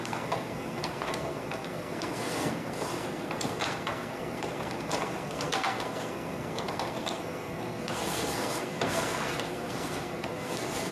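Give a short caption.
Plastic Lego pieces clicking and knocking at irregular intervals as hands push, slide and turn the parts of a Lego puzzle box on a wooden tabletop, working its locking mechanism to open it.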